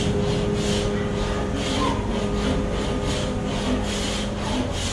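Home-made scratch stock scraped back and forth along the edge of a narrow wooden window sash bar, about three rasping strokes a second, as it cuts the moulding profile into the wood.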